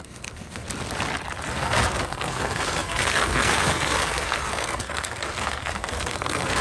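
A heap of dry, brittle tamarind pods tumbling out of a plastic sack onto a woven mat: a continuous dense rattle of light shells clattering together, with the sack crinkling. It builds up in the first couple of seconds and is loudest around the middle and again near the end.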